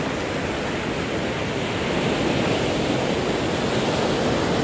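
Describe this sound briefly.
Pacific Ocean waves breaking and washing over a rocky shore, swelling and easing in turn.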